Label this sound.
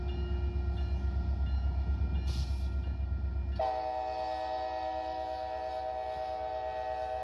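locomotive horn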